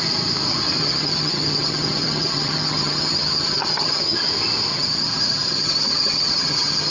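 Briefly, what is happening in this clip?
Steady high-pitched chorus of insects droning in the forest.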